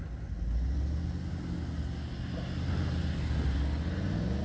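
A 4WD's engine working under load on a rough dirt climb, its revs rising near the end.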